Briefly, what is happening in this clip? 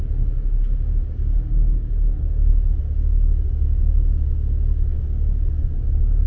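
Outdoor city street ambience.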